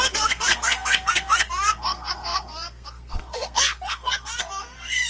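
High-pitched laughter: a rapid run of short ha-ha syllables, about five a second, loosening into more uneven bursts after about three seconds.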